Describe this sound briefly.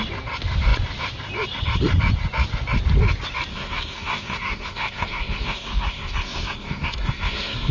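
Kangal puppies whining and yipping as they play.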